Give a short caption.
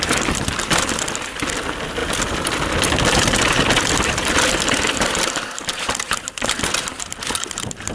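Nukeproof Scalp downhill mountain bike descending a loose rocky gravel trail.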